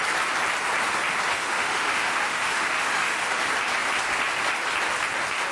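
Audience applauding steadily at the end of a speech.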